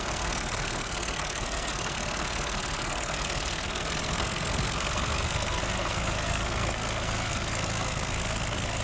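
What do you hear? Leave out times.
Tractor engine running steadily.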